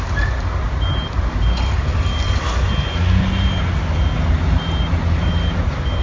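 Diesel shunting locomotive's engine rumbling low while a reversing alarm beeps at one steady high pitch, about twice a second, starting about half a second in.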